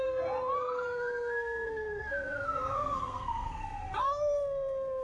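A dog and people howling together: several long howls overlap, gliding up and then slowly down in pitch, and a fresh howl comes in about four seconds in.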